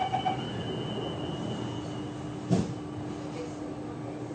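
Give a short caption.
Door-closing warning on a CT251 metro train car: about six quick beeps.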